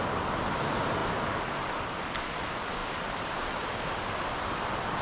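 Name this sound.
ocean waves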